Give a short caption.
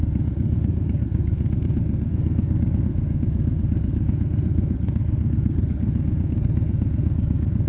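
Harley-Davidson Fat Bob V-twin with a KessTech ESM3 exhaust idling steadily.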